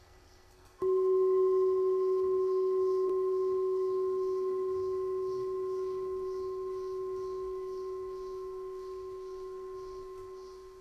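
A singing bowl struck once about half a second in, ringing one low steady note with fainter higher overtones and fading slowly over about ten seconds.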